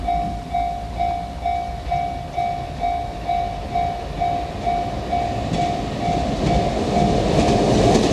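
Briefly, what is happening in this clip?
A railway level-crossing warning bell rings in a steady, repeating rhythm while an electric train runs through the crossing. The train's passing noise.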